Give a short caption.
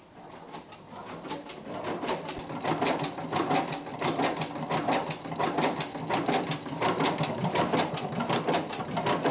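1903 40 hp Union stationary gas engine running, with a fast, even mechanical clatter.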